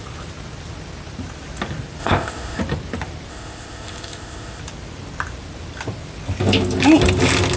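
Hot water poured in a thin stream from a kettle into mugs of grated daikon and ginger, faint, with a few small splashes. Near the end, a louder clatter with some ringing as the kettle is set down on the stainless-steel counter and the mugs are handled.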